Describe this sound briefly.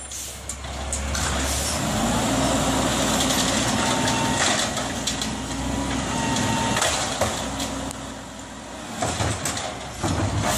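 Peterbilt automated side-loader garbage truck at work: its diesel engine runs and revs up and down in rising and falling pitch to drive the hydraulics, with short air-brake hisses.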